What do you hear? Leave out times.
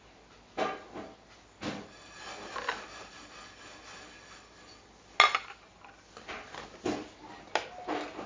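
Dal being served: a metal ladle clinking and scraping against the pot and a white dinnerware bowl, with plates and bowls knocking as they are moved, in irregular clinks.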